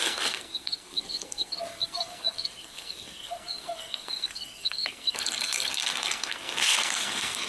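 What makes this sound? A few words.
bird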